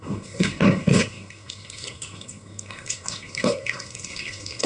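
Churned cream and buttermilk poured from a plastic blender jar into a mesh strainer: faint dripping and splashing, with a few sharp knocks, the loudest about a second in.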